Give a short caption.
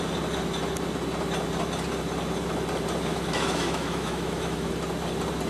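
Isobaric beer bottle filling and capping machine running: a steady motor hum, with rapid regular clicking and occasional clinks of glass bottles moving through the star wheels and conveyor.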